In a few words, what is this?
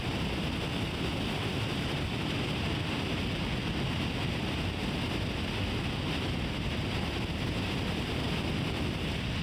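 wind noise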